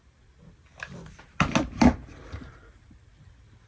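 A hot glue gun being set down: a few quick knocks, the loudest about two seconds in, with soft handling rustle around them.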